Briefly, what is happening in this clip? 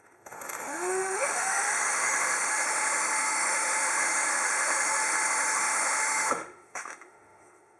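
Cordless drill spinning a plastic arrow nock held in its chuck against wrapped sandpaper.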